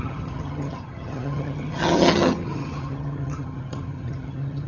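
A short scrape about two seconds in, over a steady low hum.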